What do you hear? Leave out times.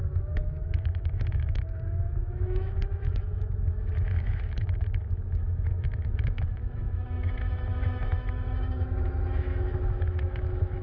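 Beaster Scooter BS11 electric scooter riding, heard from its mounted action camera: a steady low rumble with the scooter rattling and clicking over paving-stone joints, and the electric motor's whine rising in pitch as it picks up speed.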